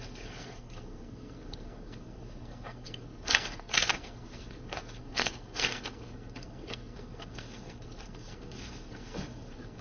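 Close-miked eating sounds: crisp crunching bites and chewing of rice and a green chili eaten by hand. The loudest crunches come in two clusters, about a third of the way in and near the middle, over a steady low hum.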